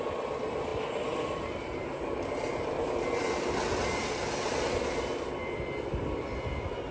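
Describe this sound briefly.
Radio-controlled scale construction models, including a Komatsu WA470 wheel loader, running and working sand, giving a steady mechanical whir.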